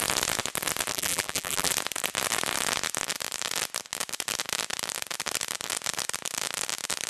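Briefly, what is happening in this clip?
Funke Knisterfeuer crackling ground firework burning.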